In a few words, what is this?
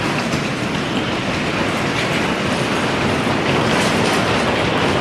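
amusement ride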